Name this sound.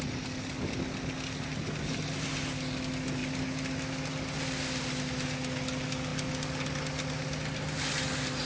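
threshing machine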